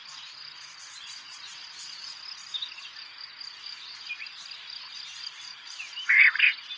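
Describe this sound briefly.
Steady, high-pitched trilling of crickets or other insects.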